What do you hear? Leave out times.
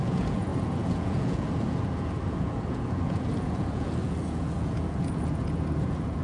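Car driving at steady speed: a continuous mix of engine hum and tyre and road noise.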